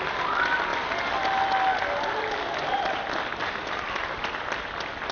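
Audience applauding, dying away gradually.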